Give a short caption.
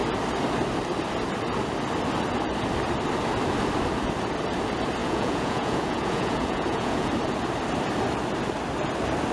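River water rushing and churning white over a low weir of rocks and concrete blocks, a loud, steady rush.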